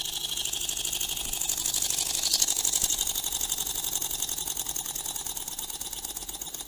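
Small model Stirling engine running with a rapid, even mechanical ticking from its piston linkage and flywheel, fading toward the end as it runs down with its spirit-burner flame taken away.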